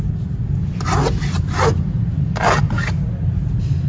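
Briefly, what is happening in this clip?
Fingertips scratching and rubbing the plastic decks of children's kick scooters in a series of short scratchy strokes, in clusters with gaps between, over a steady low hum.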